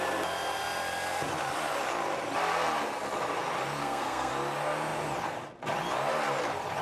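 Electric drill with a step bit boring through the sheet-metal fender of a Suzuki Jimny. The motor's pitch rises and falls as the trigger is worked. It stops for a moment about six seconds in, then starts again.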